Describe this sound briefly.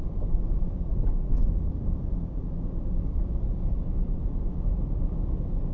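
A car driving, heard from inside the cab: a steady low rumble of engine and road noise.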